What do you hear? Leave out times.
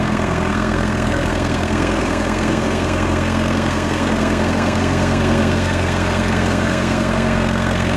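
1947 Case VAC tractor's four-cylinder engine running steadily as the tractor drives, long-dormant and now running well.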